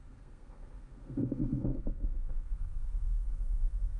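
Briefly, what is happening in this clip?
Muffled low rumble of water moving around a camera held underwater.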